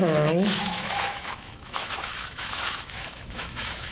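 Plastic bag wrapping around a potted caladium crinkling softly in irregular bursts as it is handled and unwrapped by hand.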